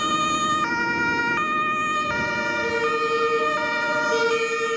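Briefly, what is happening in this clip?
Fire engines approaching on an emergency run: the rumble of heavy vehicles.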